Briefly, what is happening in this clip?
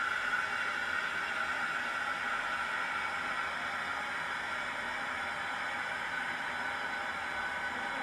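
Compressed air venting out of a hyperbaric chamber as the pressure is let down: a loud steady hiss that starts suddenly, its pitch sinking slowly. The falling pressure is fogging the air in the chamber.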